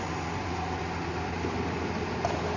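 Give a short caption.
Badminton rackets striking the shuttlecock during a rally: a few sharp hits.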